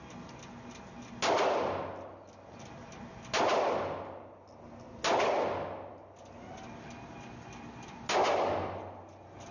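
Five shots from a Springfield XD(M) 4.5-inch 9mm pistol, fired one at a time about two to three seconds apart. Each is a sharp crack followed by a long ringing echo off the walls of an indoor range.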